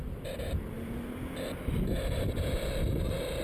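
Distant autocross car's engine revving in short bursts, coming on and off throttle, with wind buffeting the microphone underneath.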